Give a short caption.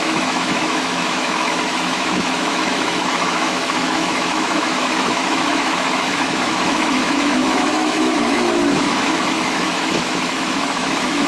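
Steady background hum and hiss, like a fan or machine running.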